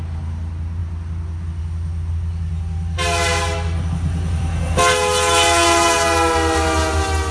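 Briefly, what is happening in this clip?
Canadian Pacific SD70ACU diesel locomotive approaching.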